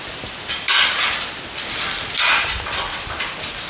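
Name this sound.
pliers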